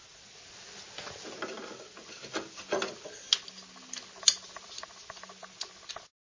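Hard plastic parts being handled: a Honeywell BDR91 relay's casing and a plastic face plate rubbing and clicking against each other and a back box, with irregular scrapes and small clicks and a sharper click about four seconds in. The sound cuts off abruptly shortly before the end.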